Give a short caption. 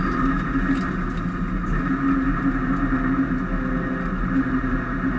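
Lancia Delta Integrale rallycross car's engine heard from inside the cabin, pulling at fairly steady revs while racing, with scattered clicks and knocks over it.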